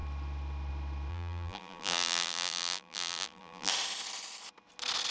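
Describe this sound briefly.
MIG welder tacking steel.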